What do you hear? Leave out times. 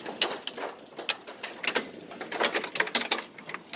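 Hail falling hard onto a concrete patio and yard: a dense, irregular clatter of hailstones striking and bouncing, coming in heavier bursts and easing between them.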